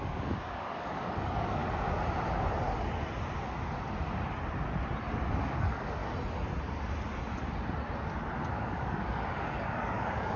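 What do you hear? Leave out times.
Road traffic on a busy multi-lane street.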